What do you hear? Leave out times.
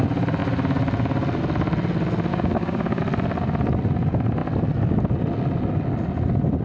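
Twin-turbofan business jet (Cessna Citation 501, Pratt & Whitney Canada JT15D engines) at takeoff power, rolling down the runway and climbing away. A steady loud roar carries a whine that slides in pitch.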